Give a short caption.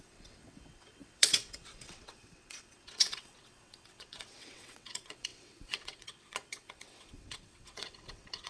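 Irregular small metallic clicks and taps of pliers and metal parts as a snap ring is worked out of the clutch adjustment screw in a Harley-Davidson Sportster's primary cover.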